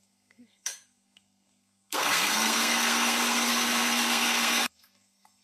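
Kitchen mixer grinder with a steel jar running for about three seconds, grinding soaked sago to a paste: it starts abruptly with a short rising whine as the motor spins up, runs steady, then cuts off suddenly.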